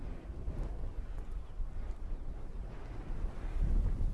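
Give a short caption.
Strong mountain wind buffeting the camera's microphone: a steady low rumble that swells and dips with the gusts.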